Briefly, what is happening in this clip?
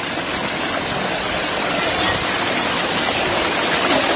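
Rushing water of a rocky forest stream tumbling over boulders, a steady hiss.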